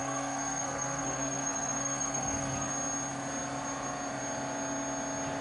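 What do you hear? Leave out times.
Spindle of a 2007 Haas OM-2A CNC vertical mill running at about 8,000 rpm: a steady high-pitched whine over a steady low hum.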